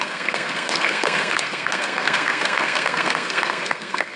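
Arena crowd applauding a winning rally, with many sharp individual claps close by standing out from the general clapping.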